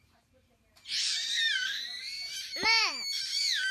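A young child's voice squealing, very high-pitched and sliding up and down, starting about a second in after a short quiet, with a brief rising-and-falling "ooh" about three seconds in.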